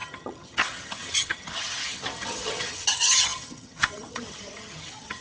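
A paratha sizzling in oil on a hot iron tawa, in surges, as a steel spatula scrapes across the pan, slides under it and flips it.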